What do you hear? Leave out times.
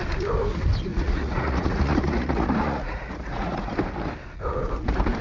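Mountain bike descending a dirt forest singletrack at race pace: tyres rolling over dirt and roots, with the frame, chain and suspension rattling and knocking, and the rider breathing hard and grunting with effort.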